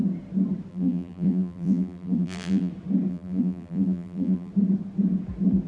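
Fetal heartbeat played by a cardiotocograph (CTG) Doppler monitor: a steady, rapid pulse of about two and a half beats a second, matching the monitor's reading of about 140 beats per minute, a normal fetal heart rate. A brief hiss comes about halfway through.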